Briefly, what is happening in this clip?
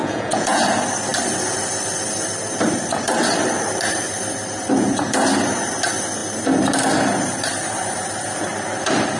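Air-powered hand tool working on a sheet-metal frame.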